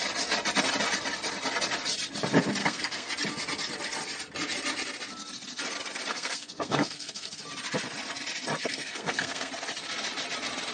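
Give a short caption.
Hand wire brush scrubbing rust off the steel body of an old wood-burning stove: continuous rapid rasping of wire bristles on metal.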